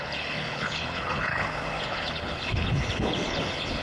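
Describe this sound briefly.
Ridden horse trotting and cantering on a sand arena, its hoofbeats soft and muffled by the sand.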